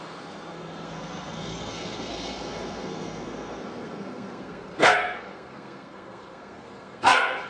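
Siberian husky puppy barking twice, two short loud barks about two seconds apart, over steady background noise.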